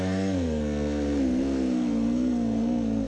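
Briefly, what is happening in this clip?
Enduro dirt bike engine revved in several short blips.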